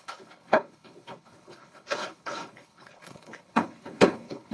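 Handling noises of a cordless drill at a wooden mounting board: clicks and a couple of short rubbing sounds, then two sharp knocks near the end as the drill is set down on a wooden table, the second knock the loudest.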